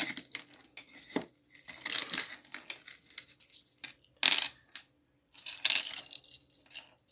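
Metal costume-jewelry chains and pendants clinking and rattling against each other and the wooden tabletop as they are handled and untangled, in irregular clusters of small clinks, with a louder clink about halfway through.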